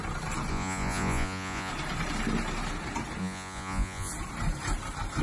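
Dump truck's diesel engine running steadily at low speed.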